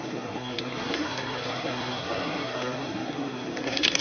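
Plastic trash bags and packaged food crinkling and rustling as gloved hands rummage through a dumpster, the crinkling thickest near the end, over a steady machine hum.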